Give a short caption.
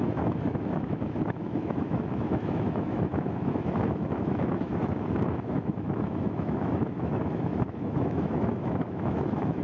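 Rail car T1 515 running along the track, its steady rumble heard from an open window under heavy wind rush on the microphone.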